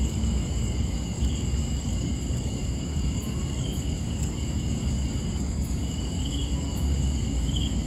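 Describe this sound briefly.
Night insects trilling: a steady high-pitched trill.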